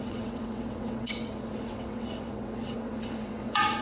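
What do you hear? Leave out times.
A metal salad utensil clinking against a glazed ceramic bowl while tossing dressed salad greens.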